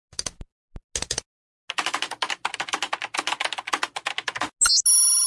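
Typing: a few scattered key clicks, then a fast run of clicks for about three seconds. A short falling chirp follows, then a bell-like ringing tone of several pitches that stops suddenly.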